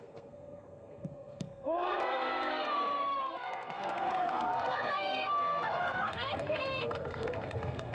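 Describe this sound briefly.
A short, high whistle blast.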